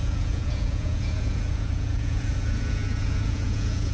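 Heavy machinery running with a steady low engine drone, unchanging throughout.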